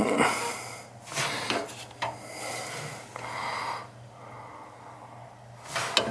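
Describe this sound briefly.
Air hissing and sputtering out of a hot-water radiator's bleeder valve as it is opened to purge trapped air, with a few sharp clicks of handling.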